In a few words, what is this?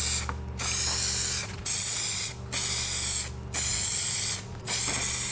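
spray can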